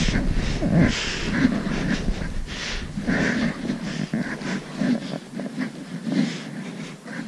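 Footsteps crunching in snow at a steady walking pace, with a hiker's hard breathing; the steps grow softer in the second half.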